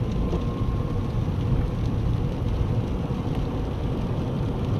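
Steady engine and road noise inside a moving car: a constant low rumble.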